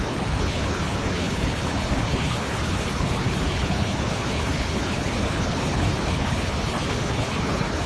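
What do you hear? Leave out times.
Niagara's Horseshoe Falls pouring over its brink: a loud, unbroken rush of falling water, steady throughout.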